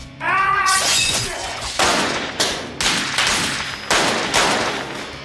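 Film gunfire: a rapid series of about a dozen shots, two to three a second, each with a short ring after it. A brief yell comes just before the shooting starts.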